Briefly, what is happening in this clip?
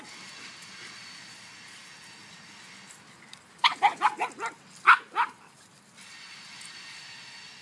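Pugs barking.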